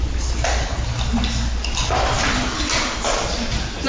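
Light clicks and clinks of a glass test tube and bottle being handled at a lab bench, about six in four seconds, over a steady low hum.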